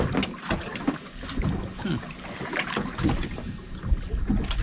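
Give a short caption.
Water lapping and slapping against a boat's hull, with scattered small knocks, and wind buffeting the microphone.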